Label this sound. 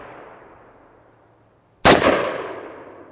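rifle shot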